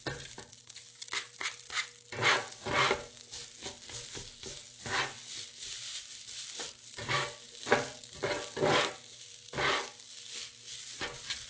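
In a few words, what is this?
fried rice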